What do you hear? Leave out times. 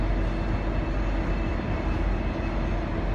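V/Line N class diesel-electric locomotive, with its EMD 12-645 V12 diesel, idling while standing at the platform: a steady engine rumble with a constant hum over it.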